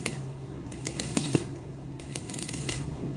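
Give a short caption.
Electric arc welding on a cracked engine exhaust manifold.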